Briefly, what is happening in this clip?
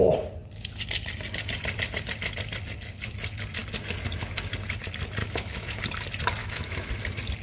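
Beef broth being poured from a carton into a steel stockpot of chopped cabbage, in two long pours.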